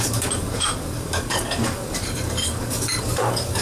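Metal utensils and dishes clinking and clattering in a series of quick knocks, some ringing briefly, over a steady low hum.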